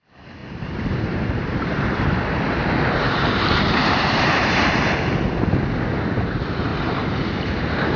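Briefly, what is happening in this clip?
Small waves washing up onto a sandy beach.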